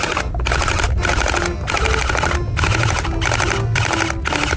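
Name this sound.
toy gun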